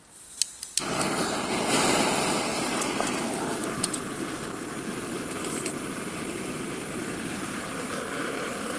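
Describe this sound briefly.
A canister-top camping gas stove being lit: a few light clicks.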